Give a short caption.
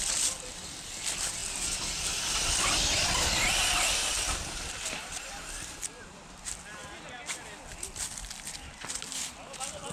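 Electric RC short course truck with a Max 8 brushless ESC and motor combo, driven in bursts: three loud runs of motor whine wavering in pitch with the throttle, over rumble from the tyres and chassis, with scattered ticks and knocks in between.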